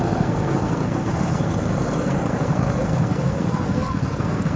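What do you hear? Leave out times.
Small go-kart engines running as the karts drive around the track, a steady mechanical noise that neither rises nor falls much.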